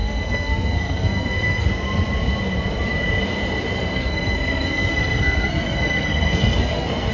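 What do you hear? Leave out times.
Two coupled Southeastern Class 376 electric multiple units pulling away from the platform: a steady low rumble of wheels on the rails under a high whine that rises in pitch as the train gathers speed.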